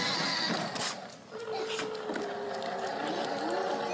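Electric ride-on toy car driving over stone pavers, its small motor giving a steady whine that sets in about one and a half seconds in.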